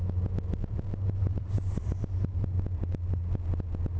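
Lancia Delta's engine running at a steady low drone, heard from inside the cabin while driving, with many short knocks scattered through it.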